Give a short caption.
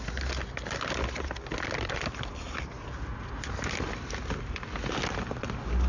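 Plastic bags and a paper seed sack being handled and rustled.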